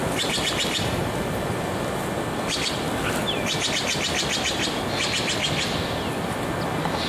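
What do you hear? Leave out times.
Wild birds calling in short, rapid high trills, repeated many times, over steady background noise.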